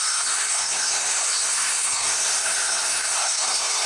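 Evolution sliding mitre saw cutting through a wooden board: a steady, loud whir of the spinning blade in the wood, which cuts off suddenly near the end.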